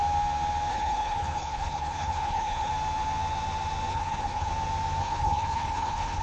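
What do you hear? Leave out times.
1968 Oldsmobile Cutlass convertible top's rebuilt electric hydraulic pump motor running steadily as the hydraulic cylinders raise the top. Its whine rises slowly in pitch over a low hum.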